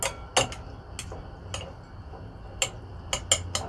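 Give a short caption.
Chopsticks clicking against a glass bowl while stirring soaked vermicelli: irregular sharp clicks with a short glassy ring.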